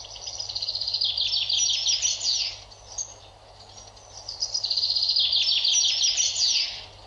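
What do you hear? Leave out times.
Small songbirds singing: quick chirps and fast trilled phrases that come and go.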